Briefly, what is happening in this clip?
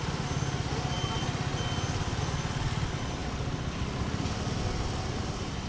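Suzuki Gixxer 250 motorcycle on the move.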